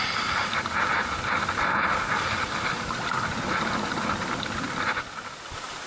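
Wind and small waves against a small foam boat, with irregular scraping and rustling from handling, and a louder knock or splash about two seconds in.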